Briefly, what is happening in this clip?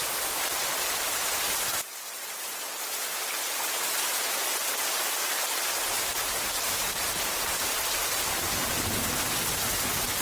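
Steady rain falling, an even hiss of many drops.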